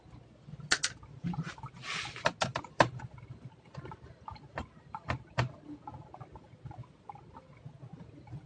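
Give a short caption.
Scattered small clicks, taps and scrapes of a screwdriver and fingers on the plastic bottom case of an Asus A43S laptop as its screws are taken out.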